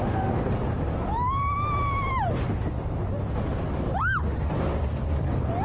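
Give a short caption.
Big Thunder Mountain Railroad's mine-train coaster running on its track with a steady low noise. Riders' screams ring out over it.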